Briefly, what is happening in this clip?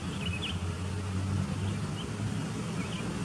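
Small birds chirping in short, repeated calls over a steady low rumble.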